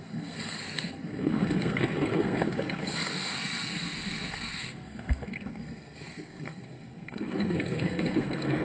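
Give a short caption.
Scuba diver breathing through a regulator underwater.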